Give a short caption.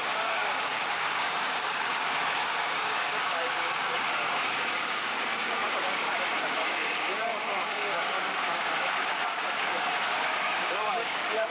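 An engine running steadily, with people talking in the background.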